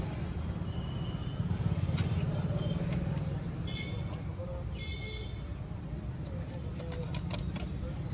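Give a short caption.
Steady low rumble of road traffic passing.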